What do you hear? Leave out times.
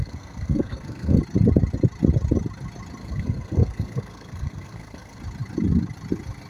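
Terex TX760B backhoe loader's diesel engine running while the backhoe boom is worked and folded in.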